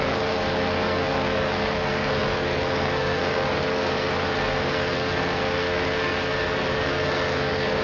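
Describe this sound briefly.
Engine and propeller of a small aircraft running steadily in flight, loud and close.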